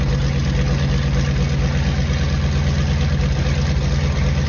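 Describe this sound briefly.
Pratt & Whitney R-1830 Twin Wasp radial engine of a C-53D Skytrooper running just after start-up, settling into a steady idle.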